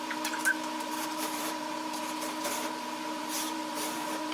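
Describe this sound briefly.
Wide drywall scraper rasping wet popcorn texture off a ceiling, with crumbly debris pattering down and a few sharper ticks, over a steady mechanical hum.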